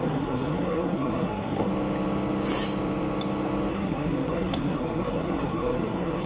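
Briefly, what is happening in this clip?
Eating sounds: a fork clicking and scraping on a plate of noodles.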